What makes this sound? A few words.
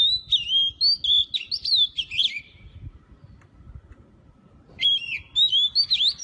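magpie-robin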